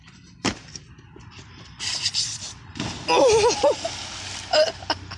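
A person jumps into a swimming pool with a yell, followed by a splash. A sharp knock sounds about half a second in.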